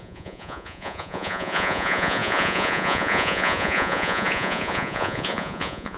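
Audience applauding, many hands clapping at once, swelling about a second in and dying away near the end.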